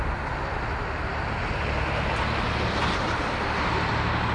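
A Boeing 737-800's twin CFM56-7B turbofans at take-off climb thrust as the airliner climbs away. The jet noise is steady, with no clear pitch.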